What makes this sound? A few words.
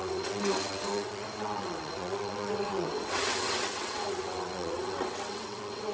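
vacuum cleaner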